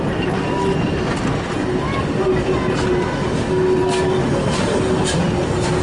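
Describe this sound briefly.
Train of vintage passenger coaches rolling past, wheels clicking over the rail joints with a steady faint squeal on the curve.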